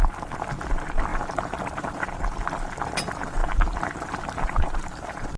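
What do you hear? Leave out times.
A pot of kadhi pakora, a thick yogurt and gram-flour curry, boiling hard.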